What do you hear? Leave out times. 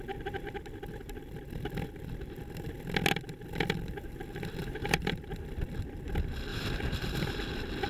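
Steady rumble of a bicycle rolling through city traffic, picked up by a camera mounted on the bike.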